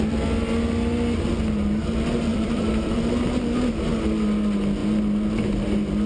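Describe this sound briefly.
Supercharged BMW E30 race car engine under hard driving, heard from inside the stripped-out cabin: its pitch climbs repeatedly under acceleration and falls back as it shifts and slows for corners, over steady road and wind noise.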